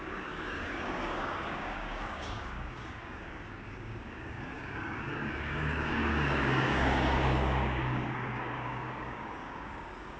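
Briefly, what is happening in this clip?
Two motor vehicles passing close by on the street, each engine hum and tyre noise swelling up and fading away.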